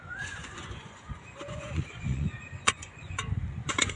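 Short-handled hoe chopping and scraping into dry soil: dull thuds and a few sharp strikes in the second half, where the blade hits hard earth or stones. A bird gives a brief wavy whistle near the start.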